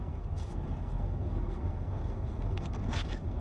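Car driving across a dry salt flat, heard from inside the cabin: a steady low rumble of the engine and the tyres on the rough lakebed, with wind noise. Two brief knocks, about half a second in and about two and a half seconds in.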